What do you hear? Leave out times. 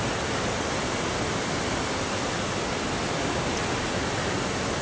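Water rushing down the stepped concrete terraces of a large cascading fountain, a steady, even rush of falling and splashing water.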